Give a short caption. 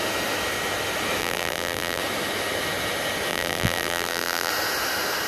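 Panasonic hand-held hair dryer blowing steadily, a thin high motor whine over the rush of air, swelling and fading a little now and then as it is moved over wet hair.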